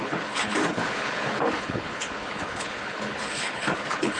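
A few short knocks and clicks of a cordless drill and hardware against a wooden cabinet door, three of them close together near the end, over a faint steady hum.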